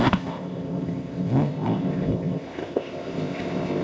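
Car engines running as many cars drive out of a crowded parking lot, one engine tone held steady near the middle, with wind on the microphone.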